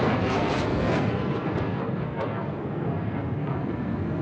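Jet noise from the twin engines of a Sukhoi Su-30 fighter in a display manoeuvre: a loud, steady rumble with sharp crackles through the first couple of seconds.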